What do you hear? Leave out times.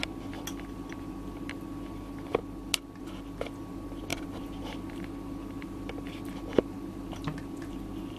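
Scattered light taps and clicks of kitchen work at a worktop, with a raw chicken breast being cut, stuffed and pinned, over a steady background hum.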